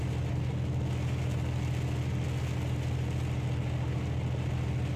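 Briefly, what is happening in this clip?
Steady low drone of a truck's engine, heard from inside the cab while driving, over the hiss of rain and tyres on the wet road.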